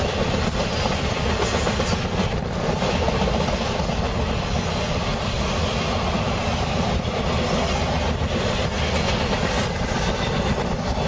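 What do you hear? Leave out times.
Freight train of loaded flatcars rolling past, a steady loud rumble of wheels on rails scattered with irregular clicks of the wheels over the rail joints.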